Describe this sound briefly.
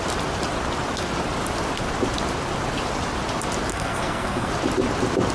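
A steady rain-like hiss with faint scattered ticks.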